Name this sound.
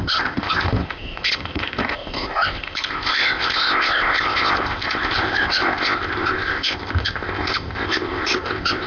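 push walker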